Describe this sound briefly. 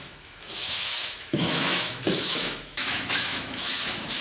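Wide bristle ceiling brush scrubbing over fresh, still-soft cement plaster to give the wall a brushed texture: short scratchy strokes. The first few come irregularly.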